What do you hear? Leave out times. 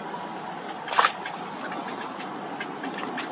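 Soft scattered ticks and rustles from a cinnamon bittern and its downy chicks moving in their reed nest during feeding.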